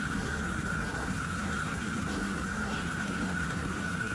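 Engine of a miniature railway locomotive idling steadily: a constant low hum with an even higher-pitched hiss over it.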